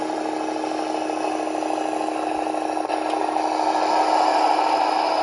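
M.T.H. RailKing Speedee Operating Car Wash's electric drive running: a steady grinding whir over a low hum as its plastic gears pull the model car along its track. It grows louder about three and a half seconds in.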